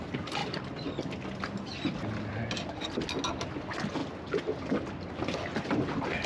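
Scattered small clicks and taps of hands and a hand tool working on a yacht's stainless forestay rigging fittings, coming irregularly throughout.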